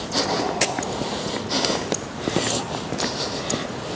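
Footsteps on a pavement at a walking pace, a soft scuff about every three-quarters of a second, with a few light clicks.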